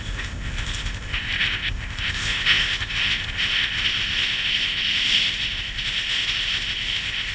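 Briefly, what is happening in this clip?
Strong wind buffeting the microphone: a low rumble under a steady rushing hiss, swelling and easing a little.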